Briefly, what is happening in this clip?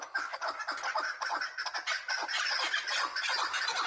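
Chukar partridge calling.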